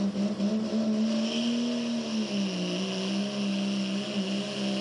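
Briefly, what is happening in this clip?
Diesel pickup truck engine held at high revs under full load while pulling a weight sled, with a high whine over it for much of the pull.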